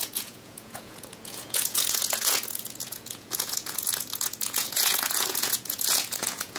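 Packaging around a bundle of Pokémon trading cards crinkling and tearing as it is opened by hand, in irregular bursts of crackles from about one and a half seconds in until about five and a half seconds in.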